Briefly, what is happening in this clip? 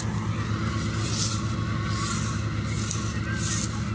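Hind 999 combine harvester running steadily as it harvests wheat.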